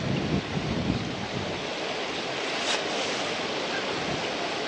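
Strong wind blowing across the microphone: a steady rushing noise, with heavier low buffeting gusts in the first second or so.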